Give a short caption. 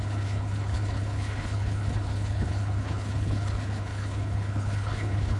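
Motorboat engine running at a steady towing speed, heard from on board as a steady low drone with a faint high tone above it and wind on the microphone.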